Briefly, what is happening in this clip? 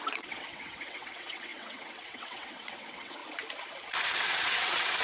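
Running stream water trickling, with small clicks and knocks.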